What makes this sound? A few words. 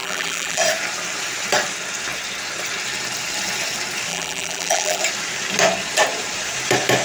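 stirring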